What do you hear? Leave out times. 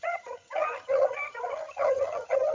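A pack of beagles baying and barking in full cry while running a rabbit, many voices overlapping.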